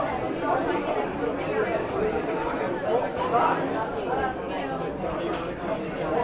White Hart, London
Sounds inside the White Hart pub. Claims to be the oldest licenced premises in London. (Other pubs claim the same)